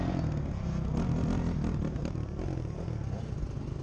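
Honda CRF450R dirt bike's single-cylinder four-stroke engine idling steadily close to the camera.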